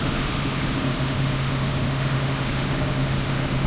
VÅRDKASBACKEN, Härnösand, Sverige - moving under the windmill
Recording made below the wind turbine at Vårdkasen in Härnösand. The recording was performed with movement from the front in the wind turbin to the back and with 2 omnidirectional microphone's.